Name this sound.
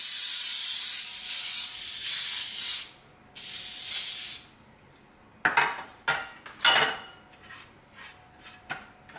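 cooking spray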